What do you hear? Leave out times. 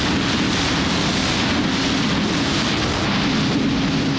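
Heavy wind rushing over the microphone at about 200–230 km/h, with the Kawasaki Z900's inline-four engine running steadily at high revs in sixth gear beneath it.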